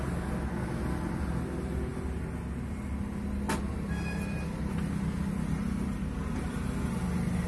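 Motorcycle engine idling steadily with its fuel tank removed. A single sharp click is heard about halfway through.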